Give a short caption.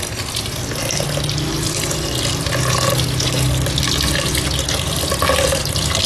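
Water poured from a plastic jug into a rice cooker's inner pot onto the rice, adding the cooking water.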